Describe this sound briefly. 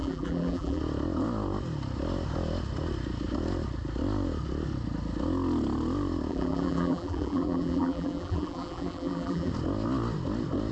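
Off-road dirt bike engine running hard, its pitch rising and falling continuously as the throttle is worked on and off.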